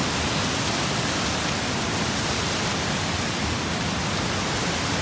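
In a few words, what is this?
stream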